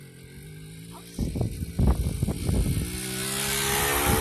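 Small dirt bike engine running steadily at low revs, then revving up in a rising whine as the bike comes close, the loudest part near the end; irregular bursts of rushing noise from about one and a half seconds in.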